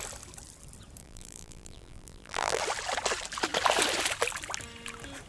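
A hooked bass thrashing and splashing at the surface beside a kayak: a short splash at the start, then a louder bout of splashing about two and a half seconds in that lasts about two seconds.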